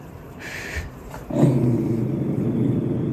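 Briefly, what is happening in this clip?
Dog growling low and steady at horses passing outside the window.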